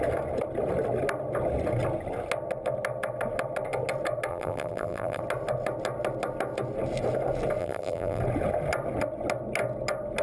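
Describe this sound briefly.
Underwater in a diving tank.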